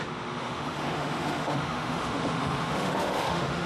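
Volvo C-Series crawler excavator's diesel engine running steadily as a faint low hum, with a couple of brief faint hisses.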